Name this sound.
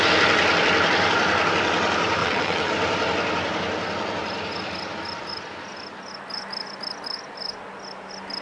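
diesel locomotive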